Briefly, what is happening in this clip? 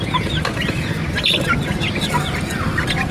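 A small flock of hens clucking and chirping continuously while pecking at grain.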